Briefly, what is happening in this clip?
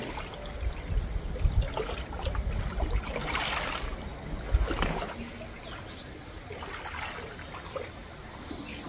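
Calm sea water lapping and trickling against shoreline rocks.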